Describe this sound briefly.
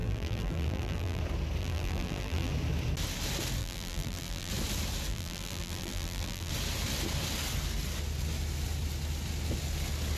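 Heavy rain on a 2006 Ford Freestar minivan, heard from inside the cabin while driving, over a steady low rumble of road noise.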